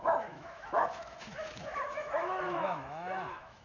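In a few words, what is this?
dog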